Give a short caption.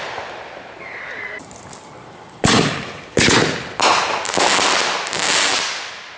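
Consumer artillery-shell fireworks going off.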